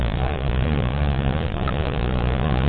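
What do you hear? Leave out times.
Motorcycle and scooter engines running at idle, a steady low rumble, with muffled voices in the background.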